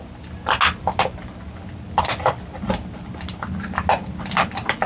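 Clear plastic blister packaging crinkling and clicking in irregular sharp crackles as a toy is worked out of its tray by hand.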